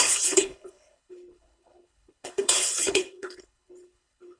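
Steel cooking vessels clinking and clattering while cooking oil is poured into a kadai. Two short bursts of clatter come, one at the start and one about two and a half seconds in, over a faint steady hum.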